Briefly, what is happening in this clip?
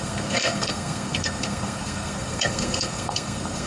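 Small irregular clicks and taps of metal lead posts being pushed into the drilled holes of the terminal strips on the case lid.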